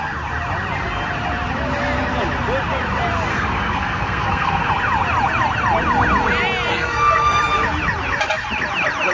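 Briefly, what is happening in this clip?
Vehicle siren sounding a fast yelp, its pitch sweeping up and down rapidly and without a break, over low traffic noise.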